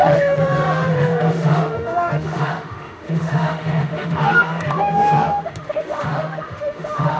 Boulevard Roi Albert II, Bruxelles, Belgique - Demonstration of young people for climate justice
Tech Note : Olympus LS5 internal microphones.
Brussel, Belgium, February 2019